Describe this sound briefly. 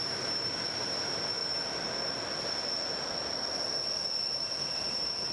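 Metre-gauge Rhaetian Railway train on the Bernina line rolling past on a tight curve, its wheels squealing in two long, high-pitched tones.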